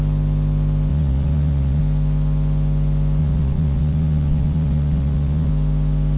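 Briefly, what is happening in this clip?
Steady low electrical mains hum with a faint hiss, unchanging throughout; no other sound.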